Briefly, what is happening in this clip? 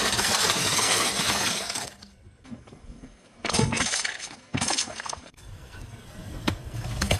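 A rubber squeaky toy squeals as a car tyre flattens it.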